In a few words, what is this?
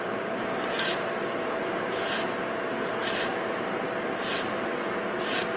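scraping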